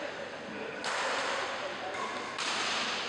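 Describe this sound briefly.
Badminton rackets striking the shuttlecock.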